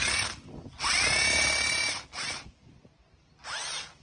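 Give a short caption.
Makita DHR202 18V cordless rotary hammer running in drill-only mode, without hammering, its bit boring into a concrete block. The motor spins up and winds down in four short trigger pulls.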